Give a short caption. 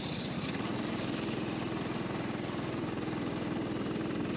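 Go-kart engine heard onboard, running continuously with its pitch rising and falling as the kart goes through the lap.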